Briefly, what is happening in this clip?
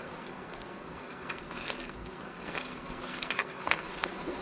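A swarm of dwarf honeybees buzzing around their exposed comb.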